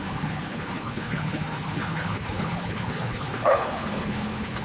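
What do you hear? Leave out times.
City street traffic.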